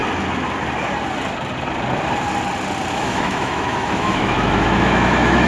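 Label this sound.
truck engine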